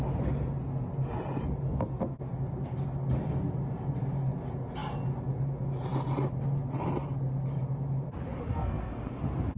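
A person slurping udon broth from the bowl and then the noodles: a few loud, rasping slurps over a steady low hum. About eight seconds in this gives way to a louder low rumble.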